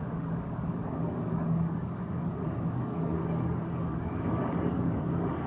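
Jet airliner flying overhead: a steady engine rumble, a little louder in the second half.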